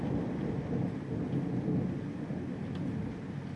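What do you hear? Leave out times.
Thunder rumbling.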